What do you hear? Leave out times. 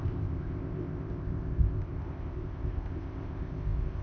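Steady low rumble of a car's engine and tyres heard from inside the moving car.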